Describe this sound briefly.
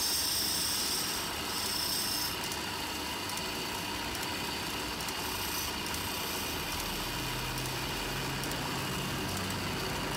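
Motorized wood lathe running loudly and steadily while a hand-held turning chisel scrapes shavings from a spinning wooden spindle.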